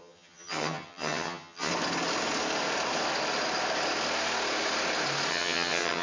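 Hand-held power drill with a half-inch bit drilling out a window regulator rivet in a car door: two short bursts, then a steady run of about four and a half seconds that stops near the end.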